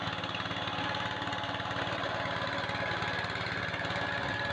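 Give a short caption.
Two-wheel walking tractor (power tiller) engine running steadily under load as it drags a leveling board through a flooded rice paddy on cage wheels. A thin steady whine rides over the engine.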